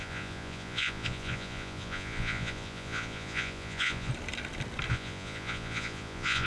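Ice axes being planted into firm snow during a steep snow climb: short, sharp strikes about once a second, irregularly spaced.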